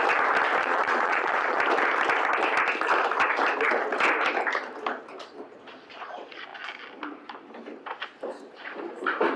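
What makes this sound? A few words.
applause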